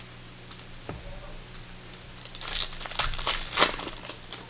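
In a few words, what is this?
card pack wrapper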